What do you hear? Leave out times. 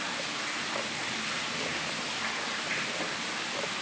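Wire whisk stirring thin pancake batter in a plastic bowl: a steady, even swishing.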